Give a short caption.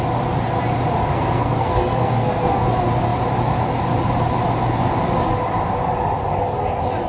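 Inside a moving light rail car: the steady running noise of the train on the track, with a low steady hum.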